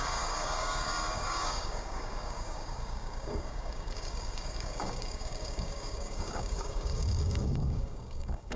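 Steady hissing spray of water from an outdoor shower, with a sharp click near the end.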